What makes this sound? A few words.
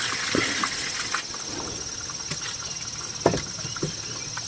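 knocks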